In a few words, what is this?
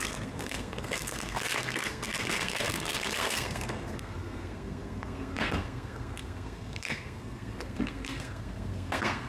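plastic packaging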